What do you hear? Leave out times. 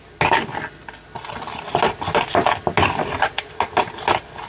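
A utensil stirring thick sweet-potato and oat-flour pancake batter in a glass bowl, tapping and clinking against the glass at an uneven pace, some strokes louder than others.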